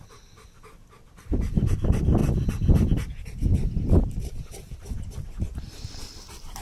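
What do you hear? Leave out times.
Yellow Labrador retriever panting close up.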